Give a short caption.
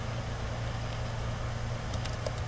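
Computer keyboard being typed on in short runs of key clicks, over a steady low hum.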